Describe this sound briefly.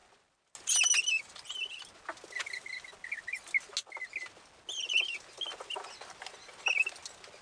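Sped-up audio of hobby-horse halters and lead ropes being handled: quick rustling and clicks with short, high chirp-like squeaks.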